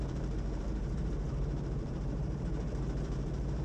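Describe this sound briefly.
Helicopter engine and rotor running steadily, a loud continuous drone with a strong low hum.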